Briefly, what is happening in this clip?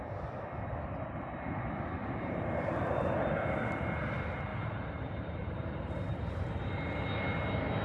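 Airbus A321 jet airliner on final approach, gear down, passing low overhead.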